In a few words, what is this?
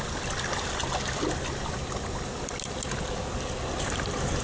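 wind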